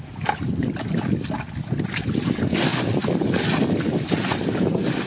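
Muddy water being bailed with a plastic bucket: scooping and sloshing in a shallow pool, and water flung out in splashes, which are stronger from about two seconds in, over a low rumble.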